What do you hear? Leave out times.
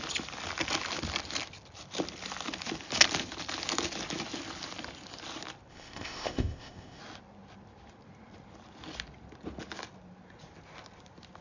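A padded bubble mailer being torn open and crinkled by hand: continuous rustling with several sharp rips.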